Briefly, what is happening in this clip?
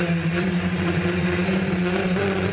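DJI Phantom quadcopter's four electric motors and propellers buzzing steadily up close, heard from the camera mounted on the drone, the pitch wavering slightly as it manoeuvres.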